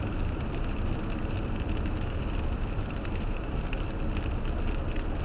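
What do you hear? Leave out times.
A car driving on a wet highway, heard from inside the cabin: steady tyre and road noise with a low rumble, and scattered light ticks of raindrops hitting the windshield.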